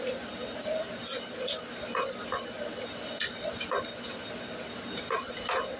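Eating by hand from a ceramic plate: quiet chewing with a few sharp clicks and smacks of fingers and mouth. The two loudest clicks come near the end.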